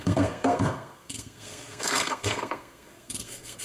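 Small metal tools and parts clinking and knocking as they are picked up and handled: a quick run of sharp clicks at the start, two louder knocks about two seconds in, then lighter taps near the end.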